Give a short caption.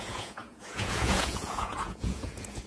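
Two bully-type American bulldogs play-fighting, growling with rustling of the bedding.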